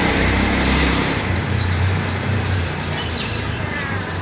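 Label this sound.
cat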